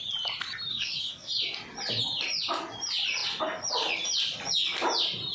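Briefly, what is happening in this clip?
Hand-turned stone grinder working soaked brown rice into a thick batter, the stone scraping and knocking in the mortar.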